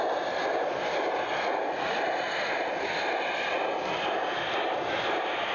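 A large-scale model steam locomotive, a model of narrow-gauge tank engine 99 7222, running on its track past close by, heard as a steady, even running noise without clear chuffs or knocks.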